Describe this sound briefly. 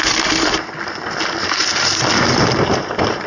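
Loaded mountain bike rolling over a rough dirt track and rock.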